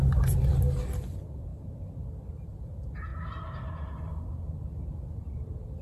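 A wild turkey gobbler gobbles once, for about a second, about three seconds in: a tom answering a hunter's call. Before it, a low rumble with a few clicks fills the first second or so.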